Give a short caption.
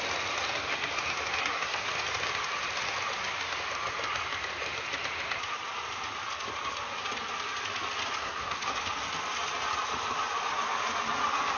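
Model trains running on a model railway layout: a steady whir of small electric motors and wheels rattling over the track.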